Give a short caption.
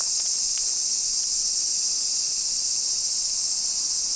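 Chorus of summer cicadas: a loud, steady, high-pitched buzzing hiss that never lets up.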